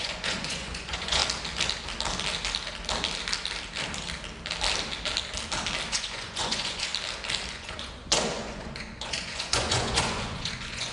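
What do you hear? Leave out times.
Tap shoes with metal plates, worn by a group of dancers, striking a stage floor in fast, dense rhythms of clicks and stamps.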